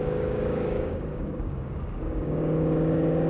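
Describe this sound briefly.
2012 Ford Mustang GT's 5.0 Coyote V8 running through long-tube headers, an off-road X-pipe with the resonators deleted and a Borla ATAK axle-back. The engine accelerates several times, its pitch rising and falling back at each gear change.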